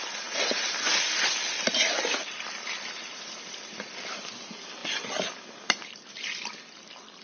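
Brinjal and potato pieces sizzling in a hot iron wok, stirred with a metal ladle that scrapes the pan, for about three seconds. Then water is poured into the wok and the sizzling quietens.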